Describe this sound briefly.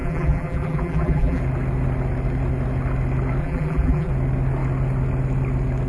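Electric boat under way: a low, steady motor hum that shifts pitch in steps, over water and wind noise.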